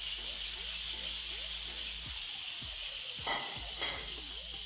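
Minced-meat kebabs sizzling steadily as they shallow-fry in hot oil in a pan. Two brief knocks come a little past halfway.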